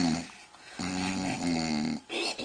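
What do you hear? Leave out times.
A person's voice making snoring sounds for a sleeping character: three long, drawn-out voiced snores, the last one shorter and choppier.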